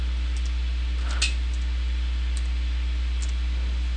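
A steady low electrical hum with a few faint, sharp computer-mouse clicks scattered through it. The clearest click comes about one and a half seconds in.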